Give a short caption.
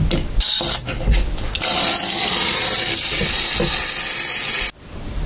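Small plastic capsule toy trains and track pieces handled, clicking and rattling against each other.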